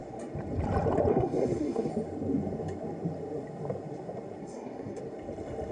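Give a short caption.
Scuba regulator breathing heard underwater.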